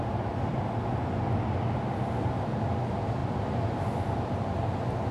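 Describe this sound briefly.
A steady mechanical rumble with a low hum and a faint steady tone, unchanging throughout.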